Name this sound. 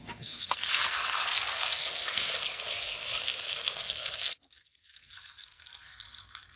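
pouring water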